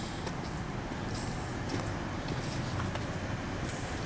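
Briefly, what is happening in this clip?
Steady low rumble of urban outdoor background noise, mostly distant traffic, with a few faint scuffs.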